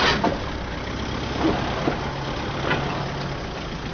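Off-road 4x4's engine running at low speed over rocks, a steady low rumble, with a brief sharp noise about a quarter second in.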